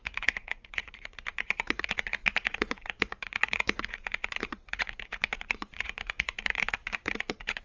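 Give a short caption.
Fast, continuous typing on a Dark Project KD68A Limited mechanical keyboard with lubed Gateron Red linear switches and XDA PBT keycaps: a dense, even patter of key clacks with a few brief pauses.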